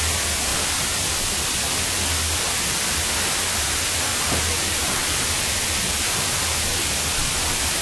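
Steady hiss of recording noise, like static, with a low hum wavering underneath. One faint click about four seconds in.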